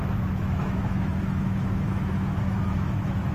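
An engine running steadily: a low rumble with a constant hum.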